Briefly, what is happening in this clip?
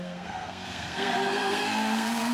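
Rally cars at full throttle passing one after another, engines revving hard, the pitch climbing through each gear and dropping at every shift.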